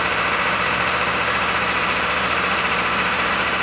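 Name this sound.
machinery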